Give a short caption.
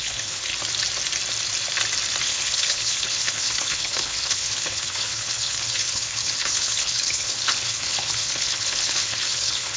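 Floured chicken wing lollipops frying in hot oil in a pan: a steady sizzle with scattered pops and crackles.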